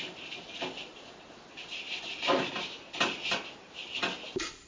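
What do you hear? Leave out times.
Hands rubbing and scrubbing over a basin at a kitchen sink: intermittent scratchy rustling with a few light knocks.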